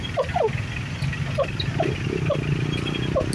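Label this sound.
francolin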